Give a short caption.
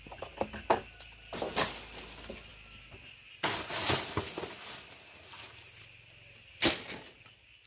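Hollow knocks and clatter of bamboo poles being handled against a bamboo frame.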